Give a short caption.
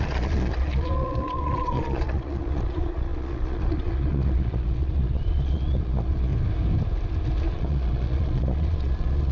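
Wind buffeting the microphone and tyres rumbling over a gravel and concrete road as a mountain bike coasts fast downhill.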